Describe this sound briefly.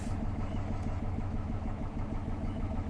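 Liebherr LTM 1055-3.1 mobile crane's diesel engine idling steadily at about 750 rpm, heard from inside the cab, while the engine builds up pressure in the air system.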